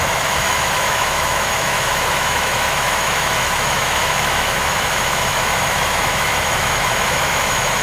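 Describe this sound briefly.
Steady engine noise of idling emergency vehicles, with a constant faint hum.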